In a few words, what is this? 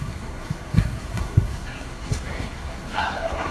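soccer play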